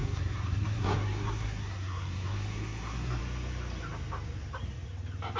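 Cornish cross meat chickens clucking softly and sporadically in their pen, with the calls getting busier near the end, over a steady low rumble.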